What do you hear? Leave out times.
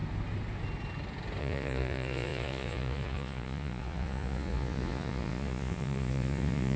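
Street traffic: a steady rumble of passing vehicles.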